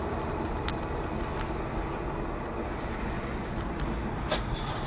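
Steady road and engine noise from a moving car, heard from inside its cabin on a snowy road, with a few faint clicks.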